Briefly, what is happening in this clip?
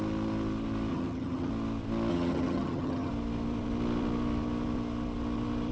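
Kawasaki KLX 150 single-cylinder four-stroke engine, tuned without a bore-up and fitted with an aftermarket exhaust, pulling hard under acceleration. Its pitch climbs and drops back at each gear change.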